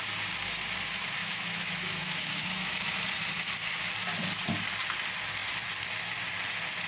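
Ghee frying in a hot pan beneath the layered biryani rice: a steady sizzling hiss that does not let up.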